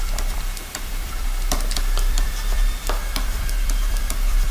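A stylus tapping and scratching on a pen tablet during handwriting, heard as irregular light clicks a few times a second, over a steady low hum.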